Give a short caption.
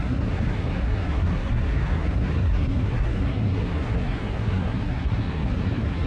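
Heavy wind buffeting on the action camera's internal microphone while riding a 1997 Honda VFR750F motorcycle at speed. The bike's V4 engine comes through faintly under the wind, its pitch rising and falling now and then with the throttle.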